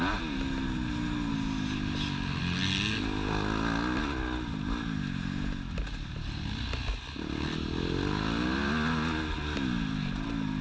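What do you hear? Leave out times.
Yamaha YZ250F's 250 cc four-stroke single-cylinder engine heard from on the bike, revving up and dropping back again and again as the rider works the throttle and gears around the motocross track, with a few brief dips where the throttle is chopped.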